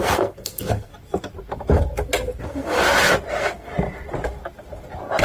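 Tim Holtz rotary paper trimmer being slid out of its cardboard box: several short bouts of scraping and rubbing against the cardboard, with a few light knocks between them.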